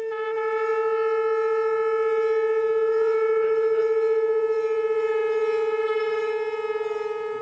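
A conch shell (shankh) blown in one long, steady note that swells in at the start and wavers slightly near the end.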